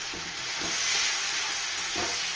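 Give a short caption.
Poppy-seed paste sizzling in hot oil in an aluminium kadai with onion and tomato, while a metal spatula stirs it, scraping and knocking against the pan a few times.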